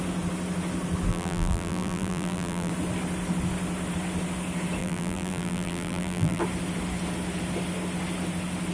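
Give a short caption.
Heavy diesel earthmoving machinery running steadily at an even pitch, with occasional sharp knocks of rock ore.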